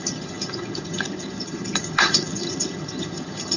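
A single sharp metallic click a little over one and a half seconds in, as a tiny laptop screen-mounting screw is set into its hole with a small screwdriver, among faint small handling ticks.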